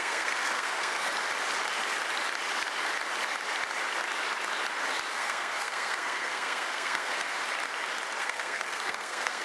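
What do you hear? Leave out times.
Audience applauding with steady, even clapping.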